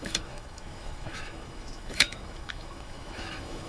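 Caulking gun laying a bead of construction adhesive along a plywood strip: soft squeezing and oozing of adhesive with a couple of sharp clicks from the gun.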